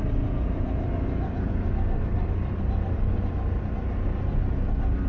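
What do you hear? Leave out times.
Car driving on a paved road, heard from inside the cabin: a steady low rumble of engine and tyres.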